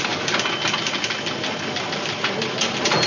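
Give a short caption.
Continuous fast mechanical clatter of office machines.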